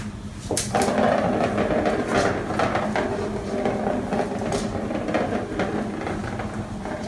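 A plastic ball rolling round and round the circular track of a cat scratcher toy, a steady rattling rumble that starts with a sharp knock about half a second in and fades near the end, with light clicks from kittens' paws on the tile floor.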